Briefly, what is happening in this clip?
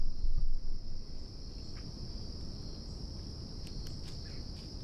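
Crickets chirping steadily.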